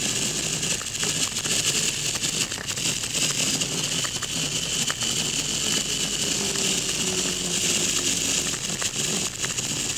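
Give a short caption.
Motorcycle engine running under way, its note rising and falling with the throttle, under heavy wind and road rush on the camera.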